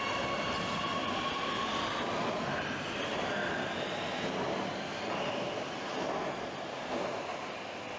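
Oslo Metro MX3000 train pulling out of an underground station and passing close by. Its traction motors whine, rising in pitch as it accelerates, while its wheels clatter over the rail joints. The sound gets a little quieter near the end as the train leaves.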